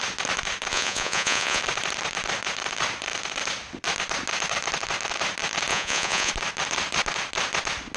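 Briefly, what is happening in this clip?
Firecrackers going off in a rapid, continuous crackle of sharp pops, with a few brief lulls.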